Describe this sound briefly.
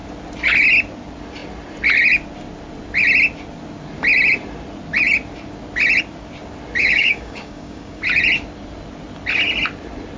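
Budgerigar nestling calling over and over.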